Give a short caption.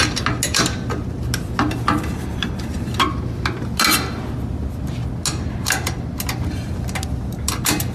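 A wrench clinking and clicking against a bolt and the aluminium carriage frame of an Innova longarm quilting machine as the bolt is loosened. The sharp metallic ticks are irregular.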